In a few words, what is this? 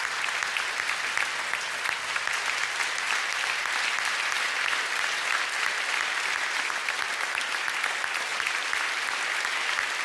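applause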